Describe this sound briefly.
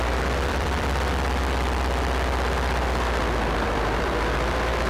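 Paramotor's small backpack engine and propeller running steadily in flight. The pitch sags and recovers a little a few times. A rushing wind noise goes with it.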